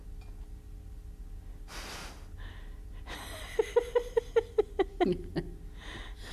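A person laughing: a run of about eight quick, loud 'ha' pulses that ends in a falling, trailing laugh, with a short breathy burst a little over a second before it.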